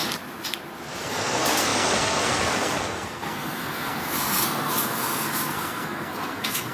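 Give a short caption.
Steady hum of a small café kitchen with a fan-like hiss, broken by scattered clicks and knocks of utensils and handling.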